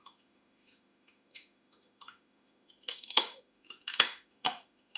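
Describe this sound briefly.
Snow crab leg shell being cracked and snapped apart by hand: a run of sharp cracks.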